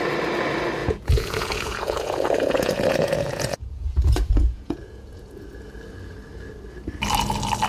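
Coffee being made in a glass French press, in short cuts: hot water poured from a kettle onto the grounds, rising in pitch as the press fills; then a few clicks and knocks; then brewed coffee poured into a ceramic mug near the end.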